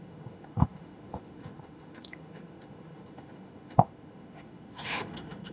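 Scattered light clicks and knocks of a screwdriver and fingers on the SSD's mounting screws and metal drive bracket as the screws are tightened, with the loudest knock about three and a half seconds in and a short rustle near the end.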